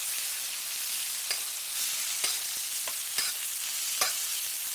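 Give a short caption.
Pork chops frying in hot rapeseed oil and butter in a frying pan.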